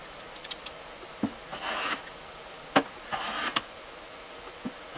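Defiance 1204 metal hand plane taking strokes along the edge of a maple board: two short shaving cuts of about half a second each, with a few sharp knocks of the plane on the wood, the loudest about three seconds in.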